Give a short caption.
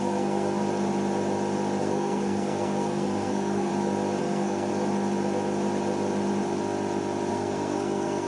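Hoover Optima OPH714D washing machine's drum motor tumbling the wet load at low speed while it tries to balance it before the 1400 rpm final spin.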